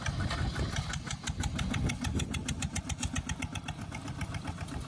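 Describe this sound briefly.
Two-wheel walking tractors' single-cylinder diesel engines (Kubota ZT140 type) chugging as they pull loaded rice trailers over rough ground.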